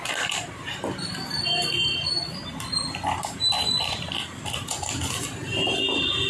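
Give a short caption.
Scissors snipping through a plastic milk packet: faint scattered clicks and crinkles of the plastic.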